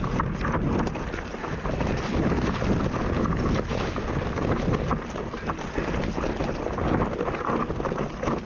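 Wind rushing over the microphone during a fast mountain-bike descent, with tyres crunching over loose rock and the bike's chain and frame rattling. Small knocks come through constantly as the wheels strike stones.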